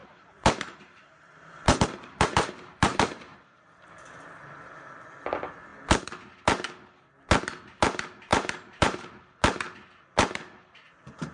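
Rifle gunshots in quick single shots, roughly two a second, with a pause of about two seconds a little after three and a half seconds in before the shooting resumes.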